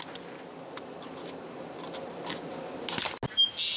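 A few faint clicks and taps in a quiet room, then a sharper cluster of clicks just after three seconds. After that comes a brief high bird chirp outdoors.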